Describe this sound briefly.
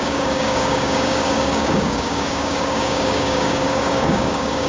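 Engines running steadily at a concrete pour: the small petrol engines of poker vibrators and the concrete pump.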